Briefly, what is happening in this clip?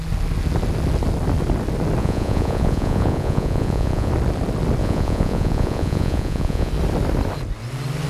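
A drone's motors and propellers running steadily, heard from its onboard camera, with wind rushing over the microphone.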